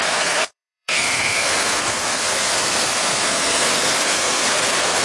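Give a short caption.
Continuous rushing and splashing of falling water from water-park play features: a giant tipping bucket pouring out its load, and a mushroom-shaped fountain cascading into a shallow pool.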